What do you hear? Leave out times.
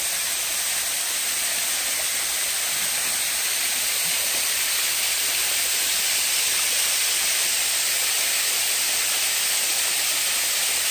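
Small waterfall spilling off a rock ledge into a shallow pool.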